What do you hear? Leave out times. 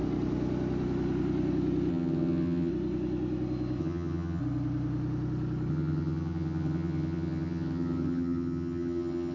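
A 6.7-litre Cummins inline-six turbodiesel running steadily at its raised factory high idle with the exhaust brake engaged, heard from outside the truck.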